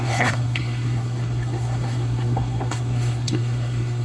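Small cardboard product box being opened and handled: soft scraping with a few short sharp taps and clicks, over a steady low hum.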